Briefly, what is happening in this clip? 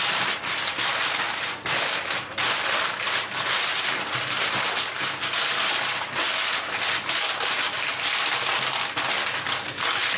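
Aluminium foil being crinkled, crimped and smoothed by hand over a baking tray: a loud, dense crackling rustle made of many sharp little clicks.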